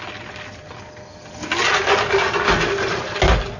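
A man drinking from a large plastic tumbler, with soft gulping and swallowing noises, then a sharp thump about three seconds in and a short, loud burst of breath-like noise near the end.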